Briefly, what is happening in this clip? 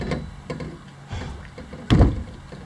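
Heavy thumps and lighter knocks on a small boat's deck and hull as it is handled and moved about on.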